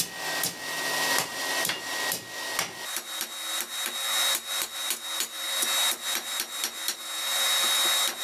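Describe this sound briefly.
Hand hammer striking red-hot folded rebar on an anvil to forge-weld it, in runs of quick blows with short pauses between. The anvil rings with a sustained high tone after the strikes, over a steady rushing noise.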